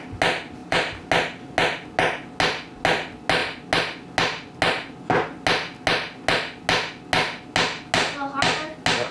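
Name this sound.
hammer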